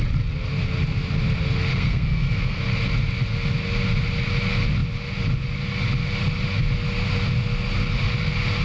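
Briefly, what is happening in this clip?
Racing powerboat's engines running at high speed, heard from the boat's own deck, with heavy wind buffeting on the microphone.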